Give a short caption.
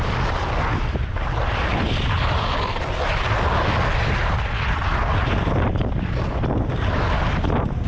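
Skis scraping over hard, icy, bumpy snow: a continuous loud hiss that swells and fades with each turn. Wind buffets the camera's microphone as a steady low rumble underneath.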